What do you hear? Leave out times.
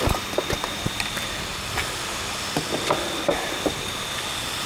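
Chopped vegetables sizzling in a frying pan on a portable gas stove, with scattered clicks and scrapes of a knife and spatula against the pan and a wooden cutting board as greens are tipped in and stirred.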